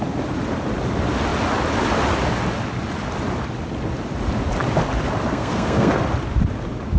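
Small waves washing up onto a sandy beach and drawing back, in a steady hiss of surf that swells about one and a half seconds in. Wind buffets the microphone with low rumbles toward the end.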